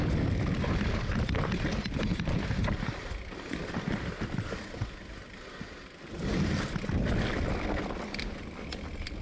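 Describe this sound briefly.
Wind buffeting the microphone mixed with tyre rumble and knocks from an electric mountain bike riding down a dirt forest trail.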